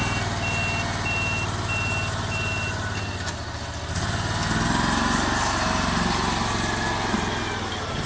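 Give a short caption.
An engine runs steadily throughout.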